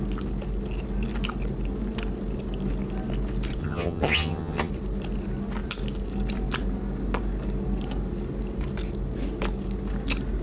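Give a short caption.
A person chewing and biting food close to the microphone, with wet mouth sounds and scattered short sharp clicks, over a steady low hum.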